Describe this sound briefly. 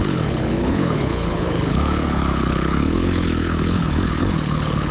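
Dirt bike engine revving up and dropping back again and again as it is ridden hard through the gears.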